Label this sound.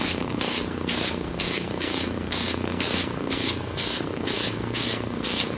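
spray paint can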